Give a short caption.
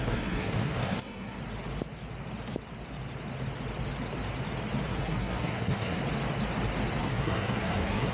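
A boat's engine running steadily under way, under a loud rushing of wind and water noise.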